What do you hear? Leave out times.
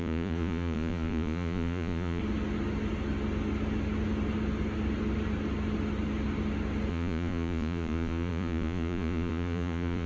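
Steady drone of a Class 159 Sprinter diesel multiple unit heard inside the passenger saloon, with a constant low hum from the underfloor diesel engine while the train runs slowly into a station platform.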